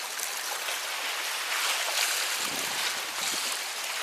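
Sea water washing and splashing among breakwater tetrapods and rocks, a steady hiss of small waves.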